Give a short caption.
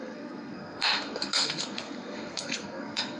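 Steel spoon scraping and clinking against a stainless steel mixer jar as dry ground chutney is spooned out.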